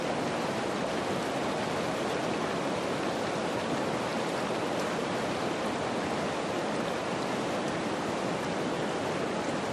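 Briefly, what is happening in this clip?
Fast, turbulent mountain river rushing and churning over a stony bed: a steady roar of water.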